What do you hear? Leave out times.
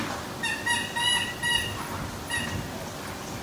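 Kookaburra calling: short, clear chuckling notes in quick little runs.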